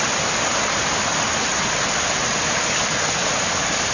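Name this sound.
waterfall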